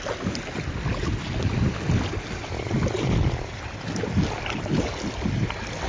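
Water splashing and lapping around a kayak as it is paddled along, with wind gusting on the microphone in low, uneven rumbles.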